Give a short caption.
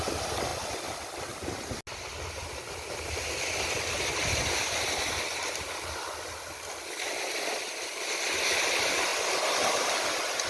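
Small waves breaking and washing up on a sandy beach.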